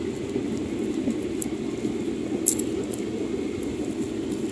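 Steady airliner cabin noise at cruise: the low, even rush of the engines and airflow, with a few faint clicks.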